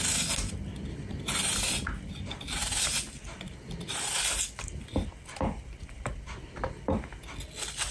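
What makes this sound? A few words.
knife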